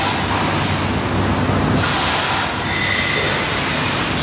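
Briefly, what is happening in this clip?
Factory-floor machinery noise: a steady hum under a continuous rushing noise.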